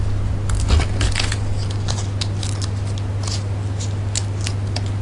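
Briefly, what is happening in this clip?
Small foam adhesive dimensionals being peeled from their backing and pressed onto a paper sentiment strip: faint scattered paper clicks and rustles.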